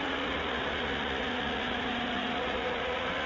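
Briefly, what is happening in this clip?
Kawasaki ZXR400 inline-four sport bike engine running hard on a race track, close to the microphone.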